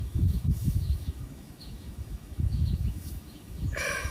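Uneven low rumble on the microphone, with faint bird chirps in the background and a short vocal sound, like a murmur, about four seconds in.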